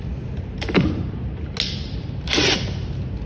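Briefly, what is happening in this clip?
Makita cordless impact driver driving a screw into the floor in several short bursts of rapid hammering.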